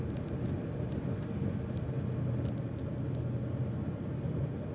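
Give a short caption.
MAZ-103 city bus on the move, heard from inside the passenger cabin: a steady engine drone under road noise.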